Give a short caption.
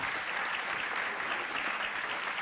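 Audience applauding.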